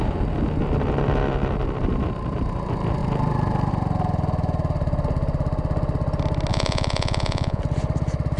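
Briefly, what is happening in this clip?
Kymco Racing S scooter's single-cylinder four-stroke engine, heard close to its aftermarket muffler while riding.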